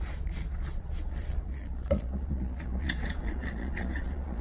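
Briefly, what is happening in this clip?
Small kitchen knife dicing a ripe tomato on a ceramic plate: a run of soft repeated cutting strokes, with a few sharper clicks.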